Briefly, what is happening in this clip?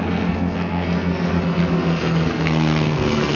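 Two biplanes flying in formation pass overhead, their piston engines and propellers droning.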